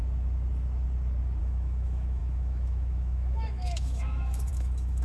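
Steady low rumble of a car idling, heard from inside its cabin. Faint distant voices come through about three seconds in.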